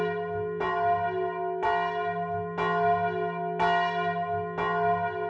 Ctr de l'Église, Mametz, France - église St-Vaast de Mametz - Pas-de-Calais - 12h+Angélus
église St-Vaast de Mametz - Pas-de-Calais
Une seule cloche - 12h+Angélus
"Cette cloche a été fondue le 14 juillet 1862 et bénite solennellement sous l’administration de Messieurs Chartier Prosper maire de la commune de Mametz département du Pas de Calais et Scat Jean-Baptiste Adjoint. Monsieur l’abbé Delton, Amable Jean-Baptiste desservant la paroisse de ladite commune.
Elle a reçu les noms de Félicie Marie Florentine de ses parrain et Marraine Monsieur Prisse Albert Florian Joseph attaché au Ministère des Finances et Madame Chartier Prosper née Félicie Rosamonde Lahure."